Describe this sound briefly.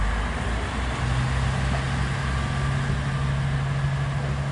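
Diesel railcar engine under load as a rescue railcar tows a broken-down railcar away from the station.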